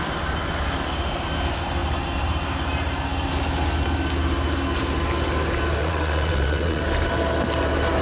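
Steady low engine drone of a motor vehicle on the road, with a single light knock near the end.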